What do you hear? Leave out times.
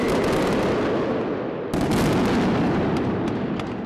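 Fireworks display: dense crackling and banging of firework bursts.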